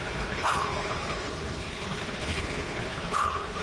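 Steady low rumble of room noise, with two short, sharp breathy exhalations, one about a second in and one near the end, from someone straining through sit-ups.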